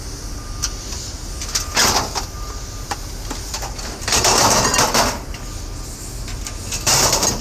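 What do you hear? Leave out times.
Sheet-metal fluorescent light fixture being taken apart with hand tools: intermittent scraping and rattling of metal and wire.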